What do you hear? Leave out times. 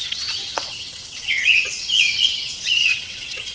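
Small birds chirping over and over while food sizzles as it fries.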